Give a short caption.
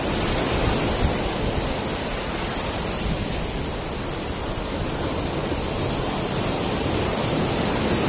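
Sea waves breaking and washing in over rocks onto a sandy beach.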